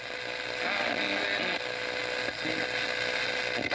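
Zenith Model H845 vacuum-tube radio's speaker giving out a steady rushing hiss with a steady whistle held from about a second in until near the end, the broadcast voice all but lost under it.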